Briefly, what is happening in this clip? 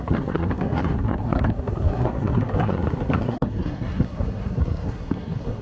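Passenger train running at speed, heard from the coach doorway: steady rumble of wheels on rails and rushing air, with rail-joint clicks.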